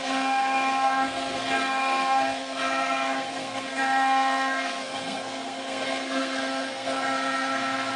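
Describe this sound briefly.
Brother TC-S2Dn-O machining center's spindle and carbide endmill milling 6061 aluminum under flood coolant: a steady high-speed spindle whine with cutting tones that come and go as the tool moves in and out of the cut.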